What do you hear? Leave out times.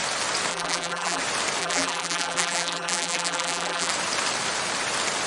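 Steady rain falling: an even, unbroken hiss of many drops, with no thunder.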